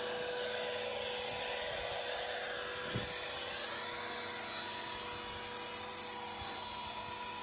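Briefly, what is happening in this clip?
Electric air pump, powered from the car, running steadily with a constant motor whine and rush of air as it inflates a large inflatable camel float.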